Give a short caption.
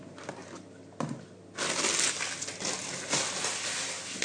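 Kitchen handling noises during food preparation: two stretches of crinkling and rustling, with a few sharp knocks and clicks.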